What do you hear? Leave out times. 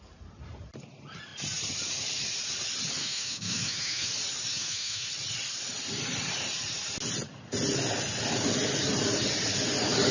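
Gravity-feed spray gun hissing steadily as compressed air atomizes finish onto the wood.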